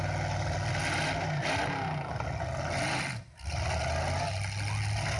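Full-size demolition derby cars' engines revving hard and steady while the cars shove against each other. The engine noise drops out briefly about three and a half seconds in, then comes back.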